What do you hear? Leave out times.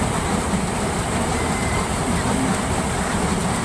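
Standard TSC-513 combine harvester running steadily, its engine and unloading auger going without a break as paddy grain pours out of the spout.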